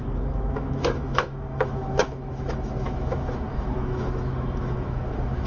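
Hard plastic clicks and knocks as the grey hood cover of a Hoover upright vacuum's base is fitted and pressed into place over the brush roll. Four sharp clicks come in quick succession from about a half to two seconds in, then lighter ticks, over a steady low hum.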